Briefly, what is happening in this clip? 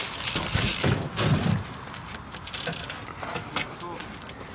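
A mountain bike hopping across old appliances and wooden planks: repeated knocks and thuds of the tyres landing on the sheet-metal tops of a fridge-freezer and washing machine and on the planks, with voices calling out now and then.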